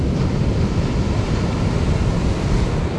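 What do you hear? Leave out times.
Sea surf breaking and washing up a sandy beach, with wind buffeting the microphone.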